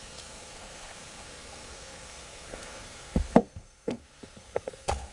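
Hands handling a car stereo wire harness and tools: a steady hiss, then about five sharp knocks and clicks in the second half, the first ones the loudest.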